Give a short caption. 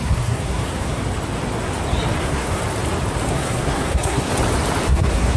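Steady heavy rain falling on trees and a wooden deck, an even hiss throughout. A few short low thumps break through.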